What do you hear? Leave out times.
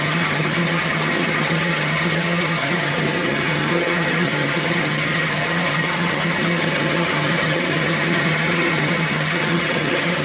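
X8 coaxial octocopter's eight electric motors and propellers running steadily in flight: a constant drone with a high-pitched motor whine, heard up close from the camera mounted on the craft.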